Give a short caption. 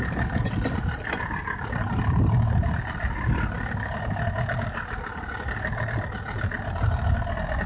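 Outboard motor of a small open fishing boat running steadily, over an uneven low rumble that swells and fades.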